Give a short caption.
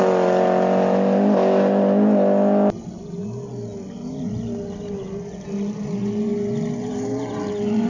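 Rally car engines at high revs on a gravel stage, one car after another with abrupt cuts between them.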